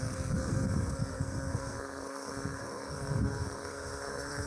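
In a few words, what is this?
RC helicopter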